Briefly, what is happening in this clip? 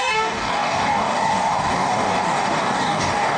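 Two-tone horn of Class 31 diesel locomotives sounded on the approach.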